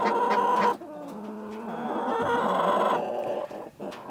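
Chickens clucking and calling, with two drawn-out calls, the second one longer.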